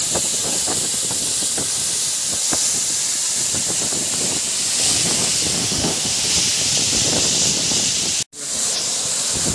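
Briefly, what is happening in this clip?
Waterfall.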